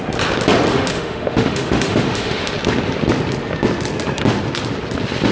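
Firecrackers and fireworks going off all around, a dense, irregular barrage of sharp bangs, some near and loud, over a constant background of more distant bangs.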